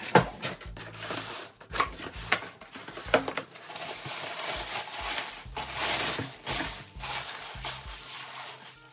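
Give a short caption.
Cardboard box and packaging being handled: a series of sharp knocks and scrapes of cardboard flaps and inserts.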